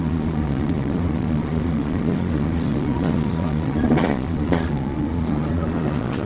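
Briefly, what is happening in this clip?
Steady rumble of a passenger train heard from inside an economy coach, with a few sharp clacks of the wheels over rail joints.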